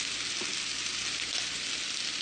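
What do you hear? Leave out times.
Potatoes, onions, sausage and hot dogs sizzling steadily in bacon grease in a cast iron skillet.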